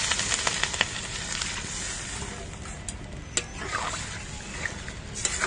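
Water poured into a hot karai of oil-fried potatoes and spice paste, hissing and sizzling loudly as it hits, then settling into a softer steady sizzle. A metal spatula clinks and scrapes against the pan a few times in the second half.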